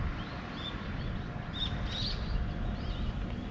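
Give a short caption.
Outdoor ambience with small birds chirping repeatedly over a steady background rumble.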